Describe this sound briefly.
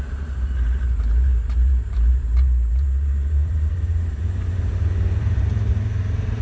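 Scale RC rock crawlers, a 1/9 Toyota Land Cruiser J80 and a 1/10 RC4WD Land Rover Defender D110, driving over rocks with a steady, low, engine-like rumble.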